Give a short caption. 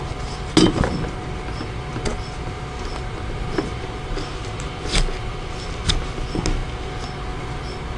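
Scattered light clicks and taps of hands handling woven watercolor paper strips and small craft tools on a tabletop.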